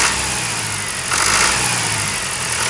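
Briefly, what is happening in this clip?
Tractor engine running steadily.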